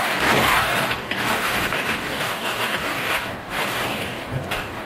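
Thin plastic bag rustling faintly as it is handled and stretched over a white plastic clip-on bag-holder frame, with a few light clicks from the plastic parts.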